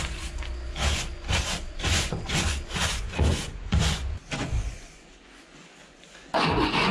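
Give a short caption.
Loose rust scale and debris being scraped and scooped off a Land Rover Discovery's rusted steel floor pan with a dustpan, a scraper and a gloved hand: irregular gritty scrapes with many small clicks and knocks.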